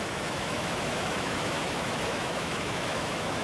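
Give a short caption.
The Rhine Falls, a large waterfall on the Rhine at Schaffhausen.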